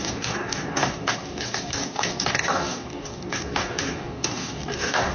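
Metal fork stirring a mashed avocado mixture in a stainless steel bowl, with quick irregular clinks and scrapes of the fork against the bowl.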